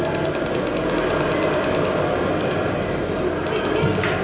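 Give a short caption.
Typing on a backlit computer keyboard.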